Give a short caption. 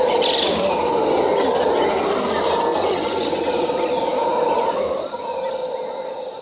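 Crickets trilling steadily over a busy rural ambience.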